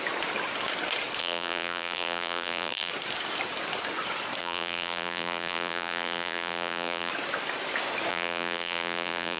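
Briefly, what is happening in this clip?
Small campfire of dry twigs crackling, with scattered single sharp pops.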